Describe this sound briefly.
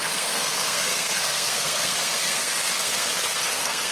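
Claas Lexion 770 combine harvester working in grain maize: a steady, dense machine noise of engine and threshing.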